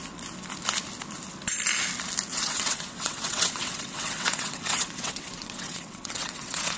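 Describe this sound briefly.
Plastic packaging bags being crumpled and torn open by hand.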